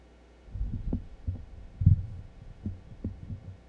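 Irregular low, muffled thumps and knocks picked up by a lectern microphone as notes are handled on the lectern, starting under a second in, with the loudest bump about two seconds in.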